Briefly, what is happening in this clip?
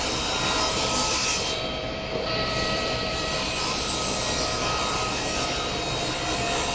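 Table saw running and cutting angled rips through wooden panels, one after another.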